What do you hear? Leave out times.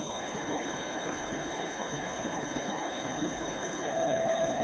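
Steady electrical hum and whine with a light background hiss.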